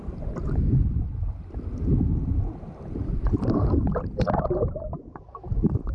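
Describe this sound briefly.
Muffled rumble of water moving around a camera held underwater, rising and falling in surges, with a couple of sharp clicks.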